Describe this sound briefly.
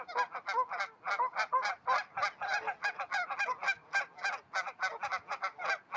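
A large flock of waterfowl calling continuously.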